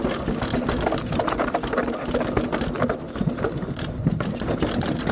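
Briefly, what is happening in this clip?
Mountain bike rolling fast downhill over a rocky, dusty trail: tyres crunching and the bike rattling over stones in a constant stream of clicks and knocks, with a steady buzzing note underneath.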